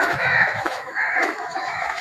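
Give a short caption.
Birds calling again and again.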